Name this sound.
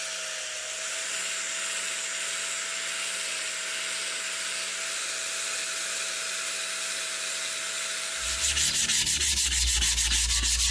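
angle grinder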